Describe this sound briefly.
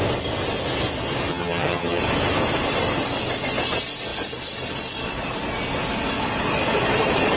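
Mixed freight cars (boxcars, covered hoppers, tank cars) rolling past close by.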